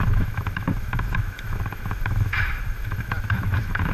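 Irregular metallic clicking and clinking, about three clicks a second, from abseiling harness hardware (carabiners, steel D-link and descender) knocking together as the abseiler moves on the rope, over a steady low rumble of wind on the microphone. A brief rasp comes about two and a half seconds in.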